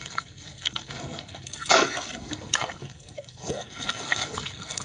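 Water splashing and dripping as a wet fine-mesh fishing net is hauled out of the water over the side of a wooden boat, with scattered small splashes and one louder splash about two seconds in.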